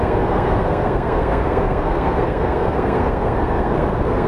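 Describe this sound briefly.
Steady road and wind noise of a vehicle driving at highway speed, an even rushing sound with no engine note standing out and no change in level.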